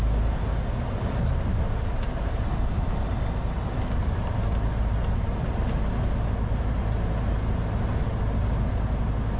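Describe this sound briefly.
MAN TGX truck cruising at motorway speed, heard from inside the cab: a steady low drone of engine and road noise with an even rumble over it.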